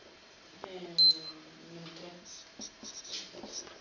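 Felt-tip marker writing on a whiteboard, with one short high squeak about half a second in and soft scratchy strokes after it. A faint voice is heard in the background.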